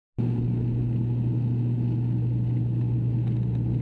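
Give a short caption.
Turboprop airliner's engine and propeller running, heard from inside the passenger cabin: a loud, steady drone with a strong low hum.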